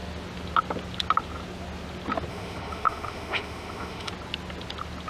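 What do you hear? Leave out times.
Scattered sharp knocks and taps on a plastic fishing kayak as the catch and gear are handled aboard.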